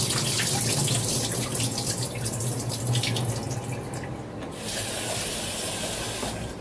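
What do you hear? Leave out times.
Kitchen tap running into a sink while something is washed under it, the water shut off and turned back on several times.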